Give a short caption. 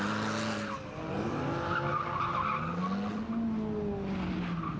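BMW E46 Compact's engine revving up and down hard while its rear tyres squeal in repeated spells as the car slides sideways through the slalom cones.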